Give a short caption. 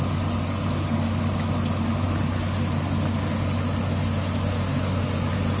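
Steady low machine hum with a faint high hiss over it.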